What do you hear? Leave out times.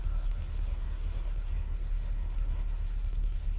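Light aircraft's piston engine and propeller running at low taxi power.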